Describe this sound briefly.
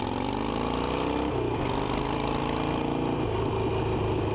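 Harley-Davidson Iron 883 Sportster's V-twin engine, with an aftermarket exhaust, running at low, steady revs with a pulsing beat.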